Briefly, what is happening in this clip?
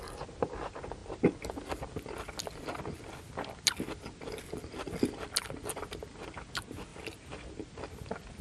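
Close-up chewing of a mouthful of crisp lettuce salad.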